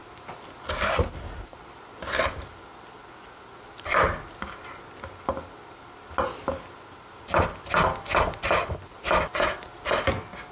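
Chef's knife chopping ponytail radish (chonggak) kimchi on a wooden cutting board: a few separate cuts at first, then a quicker run of chops, about two or three a second, from about six seconds in.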